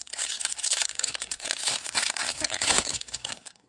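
Foil wrapper of a Topps Chrome trading-card pack being torn open and crinkled in the hands: a dense, uneven crackle that stops shortly before the end.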